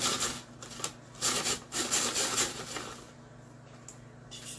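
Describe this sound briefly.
Carrots being shredded in a hand-cranked rotary drum grater.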